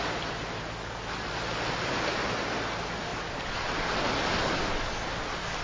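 Small sea waves washing against a rocky shore, a surging noise that swells and eases and grows louder in the second half, with wind rumbling on the microphone.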